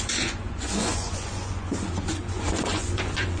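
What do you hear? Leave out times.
Cardboard packaging and paper being handled while unpacking.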